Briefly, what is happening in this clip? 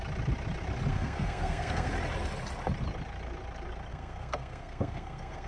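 Off-road vehicle's engine running low as it drives slowly over a rough dirt track.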